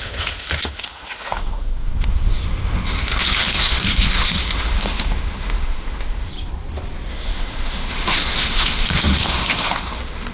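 A car tyre rolling over small water balloons and broken glass on paving stones, squashing the balloons with sloshing and crunching the glass. Two louder bursts of crunching come around three and a half and eight and a half seconds in, over the low rumble of the rolling tyre.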